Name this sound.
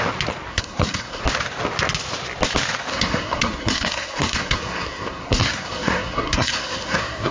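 fireworks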